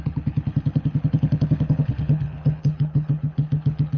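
Motorcycle engine running at low revs with an even, rapid chugging beat of about ten pulses a second; it cuts off just before the end.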